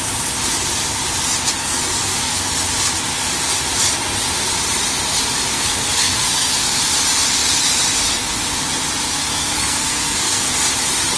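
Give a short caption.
Dual-head CO2 laser fabric cutting machine running.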